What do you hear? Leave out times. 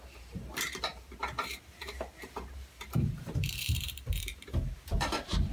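Footsteps and light knocks on a carpeted staircase.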